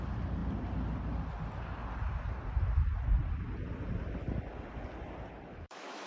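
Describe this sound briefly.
Shallow mountain stream, the Tuolumne River, running steadily over rocks and gravel.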